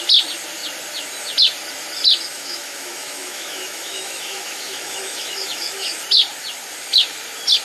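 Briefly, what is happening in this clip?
Weaver birds calling.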